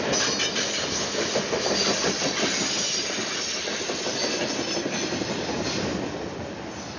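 Freight train's steel wheels rolling and clattering over the rails, with a high wheel squeal, as the last ballast cars go by. The sound fades away over the last couple of seconds as the tail end passes.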